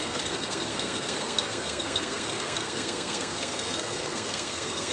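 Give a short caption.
Machine working red-hot ribbed steel bars, running with a steady, dense mechanical rattle.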